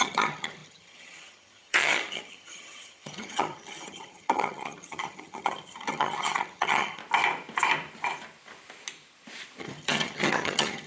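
A car's locking fuel filler cap being unscrewed and pulled out of the filler neck. Irregular plastic clicks and rubbing, with a sharper knock about one and a half seconds in.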